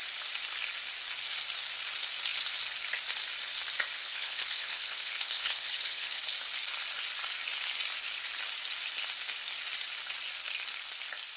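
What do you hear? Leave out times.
Breaded jumping mullet backbones frying in shallow oil in a skillet.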